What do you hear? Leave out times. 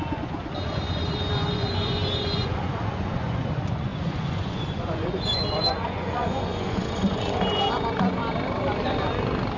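Busy roadside market: people's voices talking over the running of passing motorbikes and auto-rickshaws.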